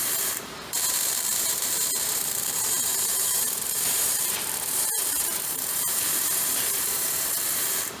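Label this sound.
welding arc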